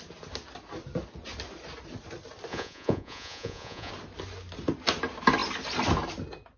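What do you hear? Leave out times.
A cardboard shipping box being opened: packing tape slit with a small cutter and ripped, the cardboard flaps scraping and rustling, with many sharp clicks and short rips in uneven bursts.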